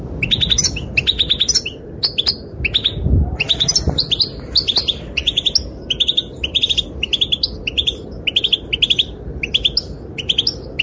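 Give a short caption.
Female European goldfinch calling.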